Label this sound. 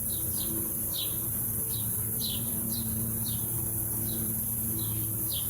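bird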